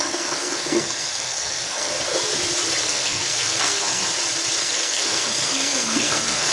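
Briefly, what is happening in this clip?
Kitchen faucet running steadily, filling a plastic shopping bag with water.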